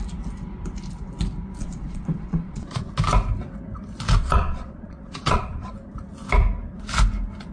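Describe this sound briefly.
Kitchen knife chopping onion on an end-grain wooden cutting board.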